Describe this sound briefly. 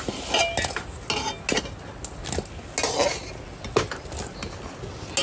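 Steel spatula scooping boiled soya chunks out of a steel kadai into a steel bowl, knocking and scraping against the metal: irregular clinks and scrapes scattered through, over a low background of wet noise.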